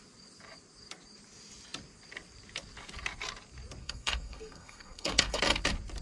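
A tight-fitting PVC end cap being twisted and wrenched off the top of a PVC pipe. Low rubbing comes first, then a quick run of creaking, scraping clicks near the end as the stuck cap gives. Crickets chirp faintly throughout.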